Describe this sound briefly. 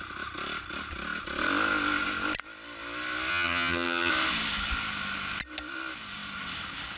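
Honda CRF250R single-cylinder four-stroke dirt bike engine revving up and down while being ridden along a trail.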